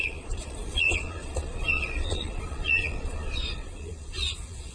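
Birds chirping in the background: short, high calls repeating roughly once a second, over faint outdoor ambience.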